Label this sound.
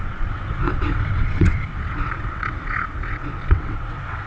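dirt bike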